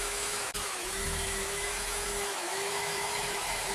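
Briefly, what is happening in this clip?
Electric drill spinning a wire brush against a rusty cast-iron vice part to scour off the rust: a loud, steady motor whine over the hiss of the wire bristles, the pitch dipping briefly now and then.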